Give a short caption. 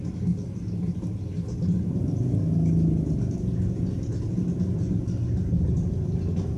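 A steady low motor hum, running evenly throughout.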